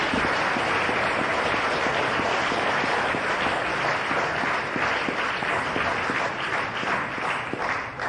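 Audience applauding steadily, a dense patter of many hands clapping, which dies away near the end.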